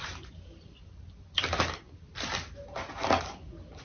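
A cardboard McDonald's nugget box being handled and slid on the table: several short, faint papery scrapes and rustles, starting about one and a half seconds in.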